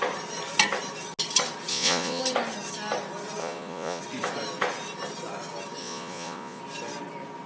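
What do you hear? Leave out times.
Wire whisk stirring cooking caramel in a stainless steel pot, its wires clicking and scraping rapidly against the metal.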